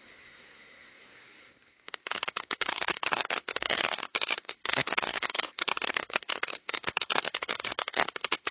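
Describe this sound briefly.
Night Cat ground fountain firework, first with a faint hiss of spraying sparks.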